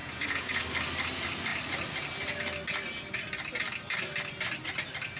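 Martabak telur frying in shallow oil on a flat iron griddle: a steady crackling sizzle of spattering oil, with light scrapes and taps of a metal spatula against the pan.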